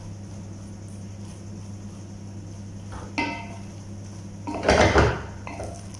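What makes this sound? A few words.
pot stirring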